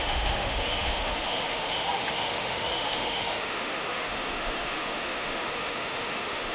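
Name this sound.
propane torch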